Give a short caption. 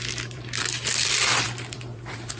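Thin Bible pages being leafed through and turned.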